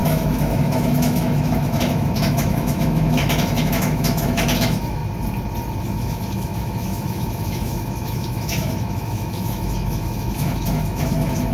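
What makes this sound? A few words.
cat eating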